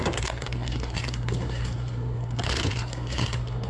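Clear plastic bags holding model-kit sprues crinkling as they are handled and moved around in the box, with a louder rustle in the first half-second and another a little past halfway.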